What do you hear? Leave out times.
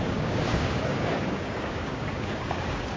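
Sea surf washing in among boulders on a rocky shore.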